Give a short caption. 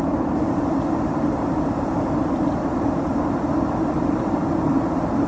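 Steady airliner cabin noise during descent: an even rush of engine and airflow with a constant low hum running under it, heard from inside the first-class cabin.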